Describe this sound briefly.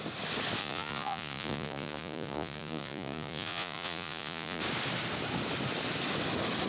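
Small sea waves breaking and washing over the sand at the water's edge.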